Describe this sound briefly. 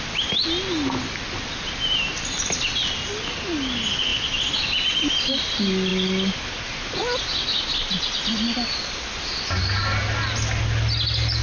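Several small birds singing and calling together: a busy mix of short high chirps, whistles and buzzy trills over faint outdoor background noise.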